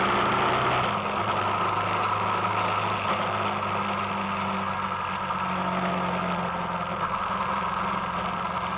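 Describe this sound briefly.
Motorcycle engine running under way on a winding road.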